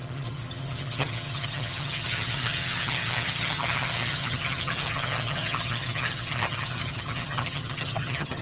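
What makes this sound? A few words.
frying oil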